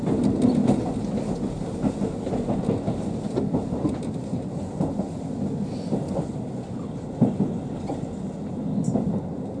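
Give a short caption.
Steady rumble of engine and wheels inside a diesel railcar on the move, with occasional sharp clicks of the wheels over rail joints.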